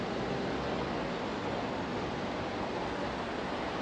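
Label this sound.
road traffic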